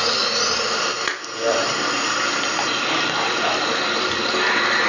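Bathroom sink faucet running, its stream splashing steadily into the basin. A single sharp click sounds about a second in.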